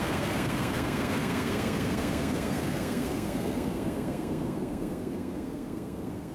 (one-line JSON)
{"title": "達仁鄉南田村, Taitung County - Sound of the waves", "date": "2014-09-05 14:43:00", "description": "Sound of the waves, The weather is very hot\nZoom H2n MS +XY", "latitude": "22.26", "longitude": "120.89", "altitude": "5", "timezone": "Asia/Taipei"}